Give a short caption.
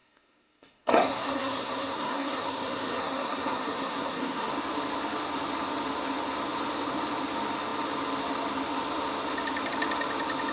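A few faint clicks.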